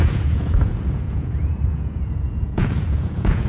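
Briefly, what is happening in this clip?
Aerial fireworks shells bursting: about six sharp bangs at uneven intervals over a steady low rumble, with a faint high tone just before the first bang.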